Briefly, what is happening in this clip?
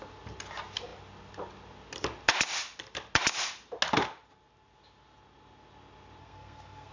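Light handling clicks.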